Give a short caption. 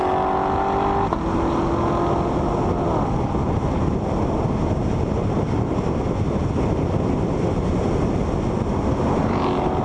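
Steady wind and road noise of a Corvette cruising at highway speed.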